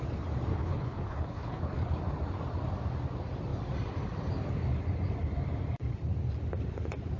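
Tokyo Monorail car running at speed on its rubber-tyred straddle beam, heard from inside the cabin as a steady low rumble, with a couple of faint ticks about six and a half seconds in.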